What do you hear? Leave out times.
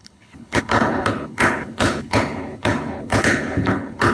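Hand sanding.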